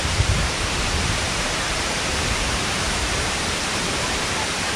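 Steady rushing noise of the 105-metre Tamul waterfall falling into its gorge, with a brief low rumble on the microphone about half a second in.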